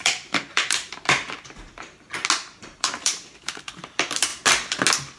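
Thin plastic water bottle crackling and crinkling in the hands, in many irregular sharp clicks, as a stick is pushed through a hole cut in its side.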